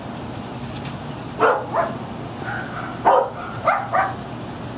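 A dog barking about five times in short, sharp barks: a pair near one and a half seconds in, then three more around three to four seconds in.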